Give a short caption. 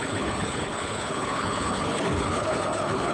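Automatic paper drum winding machine running: a steady mechanical noise broken by several sharp clacks.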